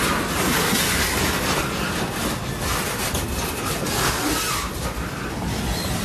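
Freight train boxcars rolling past close by: steel wheels running on the rails, with repeated clicks as the wheels cross the rail joints.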